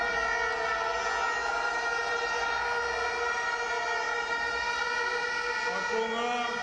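A steady, unchanging pitched tone with many overtones, and a faint voice-like sound near the end.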